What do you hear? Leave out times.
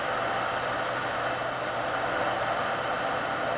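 Benelli 150S motorcycle's single-cylinder engine running at a steady cruise, with wind rushing over the mounted camera's microphone.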